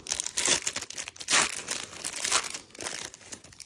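Foil wrapper of a Pokémon trading card booster pack crinkling and tearing as it is ripped open by hand, with three louder bursts.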